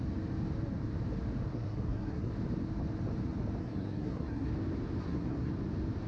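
Motorboat running at speed: a steady engine drone over the rush of spray thrown off the hull, with wind noise on the microphone.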